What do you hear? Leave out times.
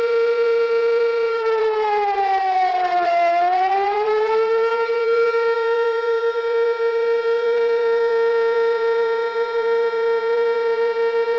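Outdoor tornado warning siren sounding a loud, steady tone.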